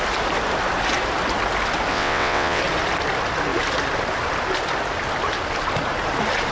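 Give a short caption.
Shallow creek rushing steadily over stones, heard close to the water, with irregular splashes and knocks of footsteps wading through it.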